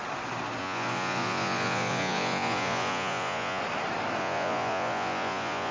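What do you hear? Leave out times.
Road traffic noise.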